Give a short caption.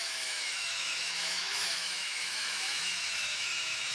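Electric angle grinder running at speed with its disc cutting into a scooter's metal exhaust muffler: a loud, steady high whine with a grinding rasp.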